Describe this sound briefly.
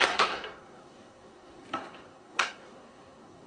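Small metal screws being fitted one by one through the plastic flange of a cyclone dust collector's cone into a bucket lid: clicks and clinks of metal and plastic handling. They come in short clusters with quiet gaps.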